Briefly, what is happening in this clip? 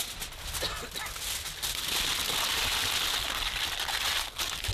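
Aluminium foil crinkling and crackling as it is crumpled and pressed by hand around a large whole fish.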